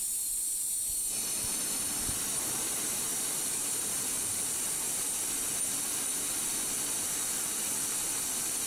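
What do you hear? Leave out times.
Steady high-pitched hiss of running factory machinery on a tube-processing line.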